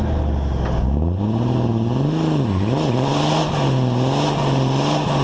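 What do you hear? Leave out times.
Semi-truck's diesel engine revving hard.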